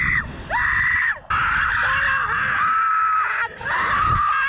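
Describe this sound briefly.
Two people screaming while riding a slingshot ride: several short, high screams.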